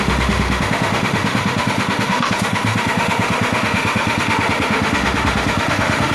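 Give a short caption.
Matsumoto 9 HP single-cylinder petrol engine running steadily with no load on a test run, a rapid, even beat.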